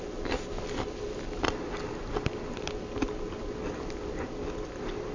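A person biting into and chewing a piece of raw Scarlet Globe radish: faint, irregular crunches spread through the chewing.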